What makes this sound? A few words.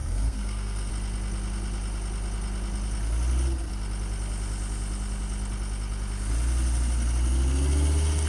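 track loader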